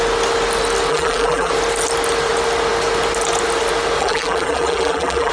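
Water pouring from a jug into a pot of curry-like soup on an induction cooker, with a steady single-tone hum underneath and a few faint ticks.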